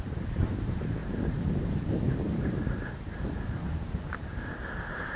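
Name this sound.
wind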